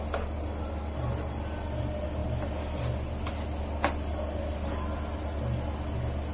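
Chopped onions and green chilies frying in oil in a non-stick pan while a plastic ladle stirs them, with a few light scrapes and knocks of the ladle against the pan. A steady low hum runs underneath.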